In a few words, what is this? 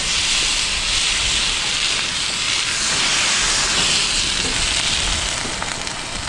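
steak sizzling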